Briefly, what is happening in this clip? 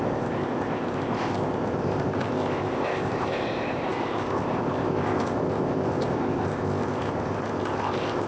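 Choppy sea washing and sloshing against a kayak's hull as side-on waves roll under it, a steady wash of water with some wind on the microphone.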